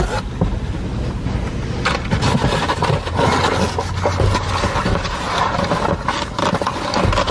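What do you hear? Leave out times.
Cardboard pizza box being handled and opened: steady scraping and rustling of cardboard with scattered knocks, and a few heavier thumps as it is moved and set down.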